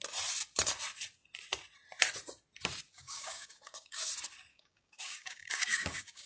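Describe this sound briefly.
Pages of a paperback album photobook being turned and handled by hand: many short paper swishes and rustles at irregular intervals.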